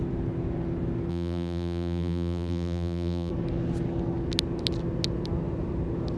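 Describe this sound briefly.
Ferry's engine droning steadily with a constant deep hum.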